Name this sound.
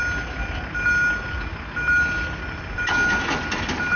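level crossing signal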